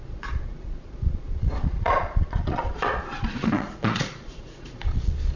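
A small wooden box and its lid being handled, knocking and clicking against each other as the lid is fitted on. There are several light knocks, the loudest about one and a half seconds in and again about three and a half seconds in, over low rumbling handling noise.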